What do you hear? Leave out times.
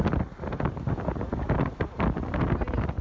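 Wind buffeting the phone's microphone inside a car moving at highway speed, a loud uneven rumble with constant crackling gusts over the road noise.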